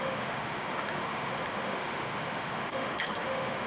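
Steady room hum with a few faint, sharp ticks and a quick cluster of three or four light clicks about three seconds in.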